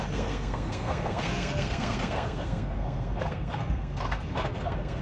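Repair-shop background: a steady low hum with scattered short clicks and knocks, more of them in the second half.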